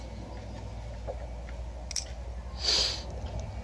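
Scissors snipping a small strawberry runner stem: one sharp click about two seconds in, over a steady low rumble, followed about a second later by a short soft hiss.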